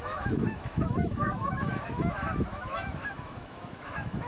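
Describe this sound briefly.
A flock of Canada geese honking in flight, many birds calling at once in dense overlapping honks.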